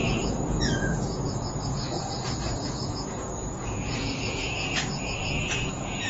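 Crickets and other insects chirping faintly: a steady high trill under evenly pulsed chirping, with a second, lower trill that comes and goes. A short falling chirp sounds about a second in and again near the end.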